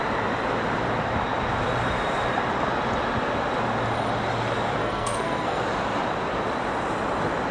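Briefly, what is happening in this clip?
Steady, even airport background noise: a continuous distant hum of engines and traffic with no distinct events, and a faint high whistle at times.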